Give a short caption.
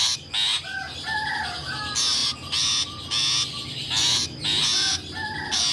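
Long-tailed shrike (pentet) calls from a recorded lure track: harsh, rapid chattering in short repeated bursts, with clearer whistled phrases in the later part.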